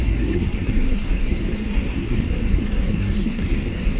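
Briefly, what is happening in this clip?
Steady cabin rumble of a jet airliner taxiing after landing: engines at low power and the wheels rolling on the tarmac, heard from inside the cabin.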